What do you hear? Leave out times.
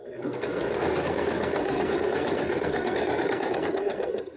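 Electric sewing machine stitching in four runs.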